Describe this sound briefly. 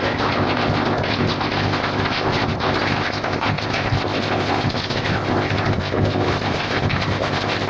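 Heavy downpour of rain mixed with hail, a dense steady hiss.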